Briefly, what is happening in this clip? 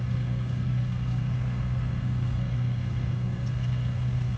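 A steady low motor hum, like an engine idling, holding one pitch throughout.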